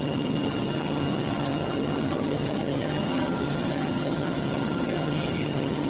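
Automatic flatbed cutting table running steadily: its vacuum hold-down blower gives a constant rushing noise with a thin high whine over it.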